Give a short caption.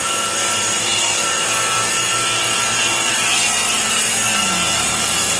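Table saw ripping a long wooden board, a loud steady whine of the blade cutting.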